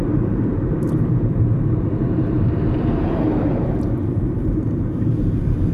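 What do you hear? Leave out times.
Steady road and engine noise inside a moving car's cabin at highway speed.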